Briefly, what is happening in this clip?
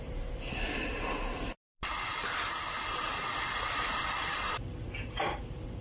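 Home kitchen work.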